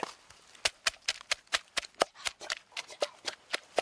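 Wooden pestle pounding chili peppers in a wooden mortar: a steady run of sharp knocks, about four a second, starting about a second in.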